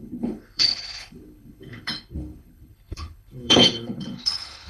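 Empty glass beer bottles clinking against each other and knocking on a wooden floor as they are picked up and set down: about five sharp clinks, each with a brief high ring.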